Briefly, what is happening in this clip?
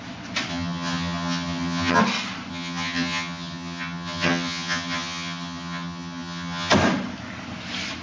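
Wing Chun wooden dummy struck by hands and forearms against its wooden arms and trunk.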